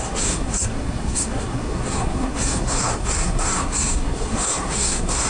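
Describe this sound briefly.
Felt-tip marker drawing strokes on paper.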